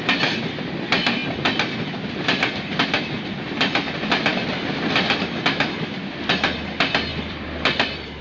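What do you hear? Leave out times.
Passenger train passing close by.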